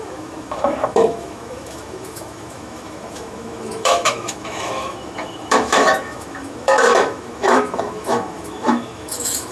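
Steel spoon knocking twice on the rim of an aluminium cooking pot, then a steel plate set on the pot as a lid, clanking several times as it is settled in place.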